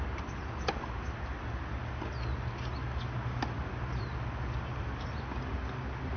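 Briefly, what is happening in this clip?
Tennis balls struck by rackets during rallies.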